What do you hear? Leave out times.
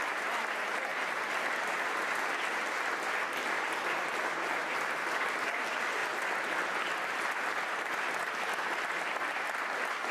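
A large audience applauding steadily, dense sustained clapping with no let-up.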